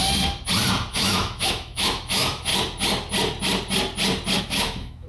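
Rhythmic back-and-forth scraping strokes, about three a second, a dozen or so in a row, stopping about four and a half seconds in.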